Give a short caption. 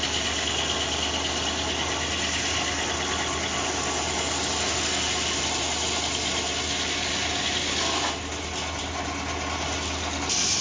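Belt-driven circular sawmill running steadily, its large blade sawing ash logs into slabs with a constant low hum under a high hiss.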